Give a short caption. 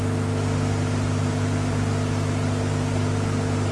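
Steady low electrical hum with a faint hiss, unchanging throughout.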